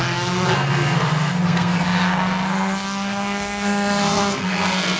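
Several Bumblebee-class stock car engines running together around an oval track. Their pitches rise and fall as the cars accelerate and lift through the turns.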